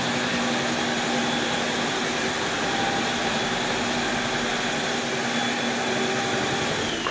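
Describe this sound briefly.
A motorised floor-scrubbing machine running on a wet hardwood floor, giving a loud, steady motor whine and hum.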